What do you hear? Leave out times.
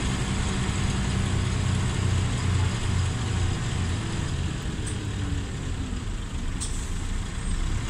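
Volvo B10BLE bus's rear-mounted six-cylinder diesel engine running while the bus drives, heard from inside the passenger saloon. The engine note rises and falls a few times as it pulls and eases off, under a steady hum of road and cabin noise.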